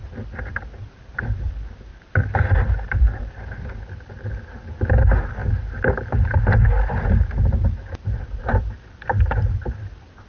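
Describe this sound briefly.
Water slapping and knocking against a plastic sit-on-top fishing kayak's hull, with irregular low thumps and bumps.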